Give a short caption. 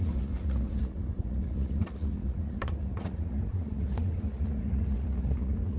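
An engine running steadily: a constant low rumble with a steady hum, and a few light clicks and knocks.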